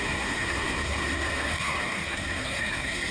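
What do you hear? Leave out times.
Go-kart engine running at racing speed over one full lap, its pitch rising on the straights and falling back into the corners several times.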